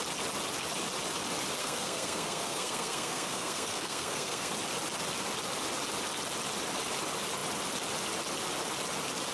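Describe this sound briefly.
Steady rain falling, an even hiss of drops with no thunder.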